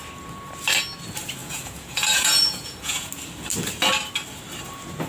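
Metal motorcycle exhaust parts (the header pipe and its fittings) knocking and clinking together as they are handled: several sharp metallic clinks, some with a brief ring.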